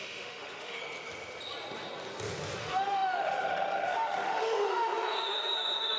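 Sounds of a handball game echoing in a sports hall: a ball thuds about two and a half seconds in, then players' shouting and squeaks grow louder.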